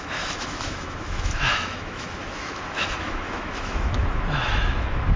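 Wind rumbling on the microphone, stronger in the second half, with a couple of faint, brief breath- or voice-like sounds.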